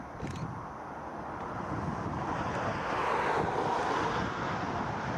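Jet engine noise from an Airbus A320 rolling along the runway, swelling louder about halfway through, with wind rumbling on the microphone.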